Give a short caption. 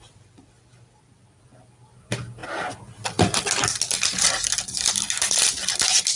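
A baseball card pack's wrapper being torn open and crinkled in the hands.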